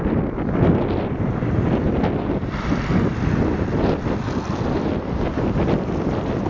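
Tram running along the street, heard from inside the car: a loud, steady low rumble that wavers slightly in level, with no pitched engine note.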